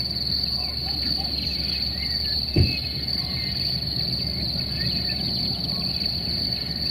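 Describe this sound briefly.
Crickets chirping in one steady, high, continuous trill.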